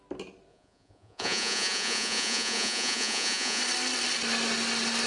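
Countertop electric blender switched on about one and a half seconds in, then running steadily as it grinds shallots, garlic, red chilies and spices with a little water into a paste.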